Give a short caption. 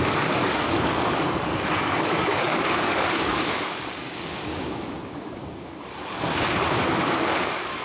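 Sea waves breaking and washing up the shore.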